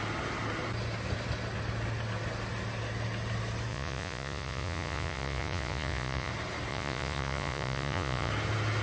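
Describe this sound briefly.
Komatsu D31A bulldozer's diesel engine running steadily with a deep drone, growing a little louder and easing off again several times.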